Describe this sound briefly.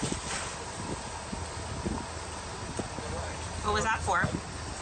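Wind buffeting the microphone over the steady low drone of the catamaran's engine and water rushing past the hull while under way. The engine is being checked for a vibration, which is suspected to come from sargassum fouling the propeller.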